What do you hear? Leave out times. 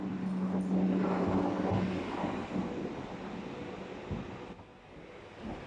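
Electric multiple unit train running into the platform close by.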